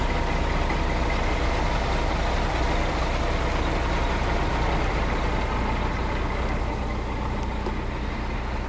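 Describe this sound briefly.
Scania G420 truck's diesel engine idling steadily.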